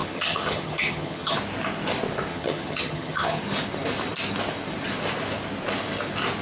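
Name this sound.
chewing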